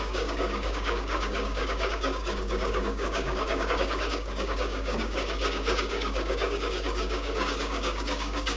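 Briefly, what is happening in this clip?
Red chalk scratching and rubbing across paper on an easel: continuous dry scraping of drawing strokes.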